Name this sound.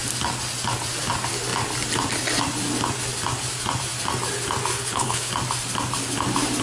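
steam engine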